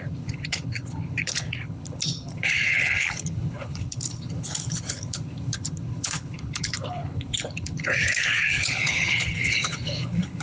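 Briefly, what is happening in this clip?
Close-up chewing and biting of a chicken cheesesteak sub on a soft roll.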